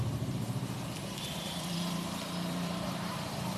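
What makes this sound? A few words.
vehicle engine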